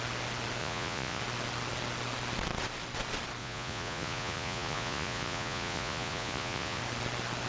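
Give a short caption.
Static from an HF receiver in AM mode on the 75-metre band: steady hiss with a low hum underneath, heard between transmissions.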